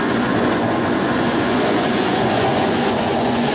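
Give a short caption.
N700-series Shinkansen pulling out of the platform, its motor whine rising steadily in pitch as it gathers speed, with a rush of air and wheel noise as the cars slide past.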